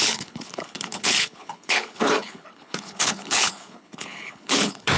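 Short, sharp metallic clicks and scrapes as the bolts on a PowerGlide transmission's rear support are worked loose with a socket and extension. Near the end, a cordless impact wrench runs in a short burst.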